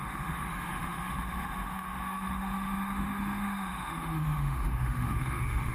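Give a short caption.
Onboard sound of a Comer cadet kart's two-stroke engine at race speed.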